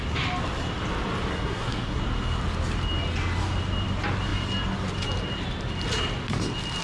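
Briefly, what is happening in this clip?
Busy market background: a steady low rumble of motor traffic with distant voices and short clicks and rustles at the stall.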